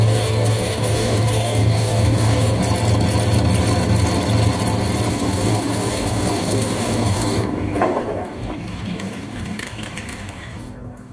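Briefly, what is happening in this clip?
Centre lathe running, its gearbox humming steadily as a cutting tool turns down a steel auger drive shaft, with the crackle of steel chips coming off.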